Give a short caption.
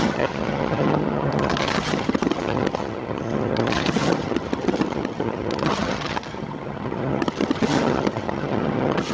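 Fireworks display.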